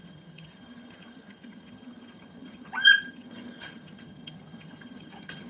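West Highland white terrier puppies eating from a shared plate, with faint scattered clicks. About halfway through, one puppy gives a single short, high yelp that rises in pitch.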